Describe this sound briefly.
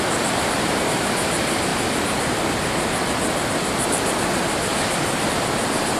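Ocean surf breaking on the beach in a steady wash, with wind on the microphone.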